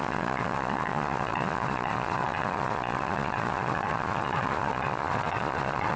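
A steady low mechanical hum with a light, regular ticking about twice a second.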